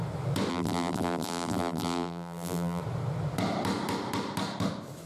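Light taps struck on a metal flooring pull bar hooked over the end of a laminate plank, drawing the plank tight into its joint. Two quick runs of sharp taps, about four a second, with a pause of about a second and a half between them.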